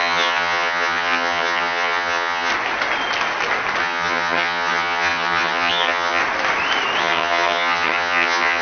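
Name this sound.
applause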